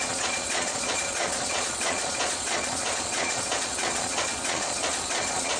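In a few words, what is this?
contactor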